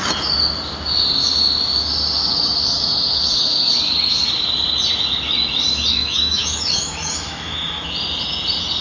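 A high, rapid trill from a small animal, in long unbroken phrases that step down in pitch, over a faint low steady hum.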